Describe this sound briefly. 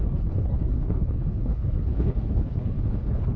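Steady wind buffeting a motorcycle-mounted microphone, with the BMW F800GT's parallel-twin engine running underneath as the bike rides along.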